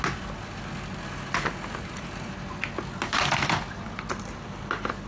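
Hard plastic clicks and knocks of cordless drills being handled and set down on a surface: a sharp click just after the start, another about one and a half seconds in, a short clatter of several knocks at about three and a half seconds, and one more near the end.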